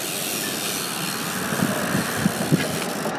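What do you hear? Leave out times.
BMX bike rolling on concrete: steady tyre noise, with the rear hub ticking as the rider coasts through manuals.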